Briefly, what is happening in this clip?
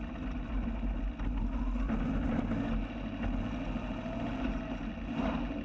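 Onboard engine of a small open-wheel race car lapping a paved oval.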